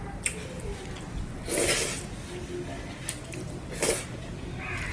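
Eating by hand: wet chewing and mouth smacking, with a few short, louder smacks about two seconds apart.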